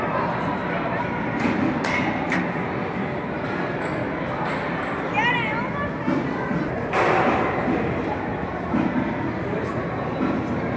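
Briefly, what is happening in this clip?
Busy indoor batting cage: a steady din of background voices and noise, with a few sharp knocks of baseballs off bats and into the cage netting.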